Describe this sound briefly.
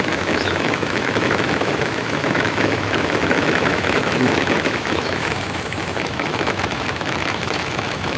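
Light rain pattering steadily, a dense crackle of small drops.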